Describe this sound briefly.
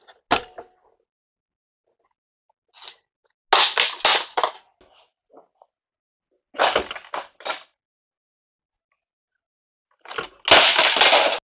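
Hard plastic heater and air-conditioning box knocking and scraping against the car's bodywork and fittings as it is worked loose and pulled out. The clatter comes in short bunches of sharp knocks, a small one early.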